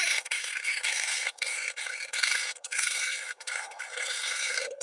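Hand saw cutting a mitre across the end of a softwood board. It is a run of rasping strokes, each a hiss lasting about half a second to a second, with short breaks between.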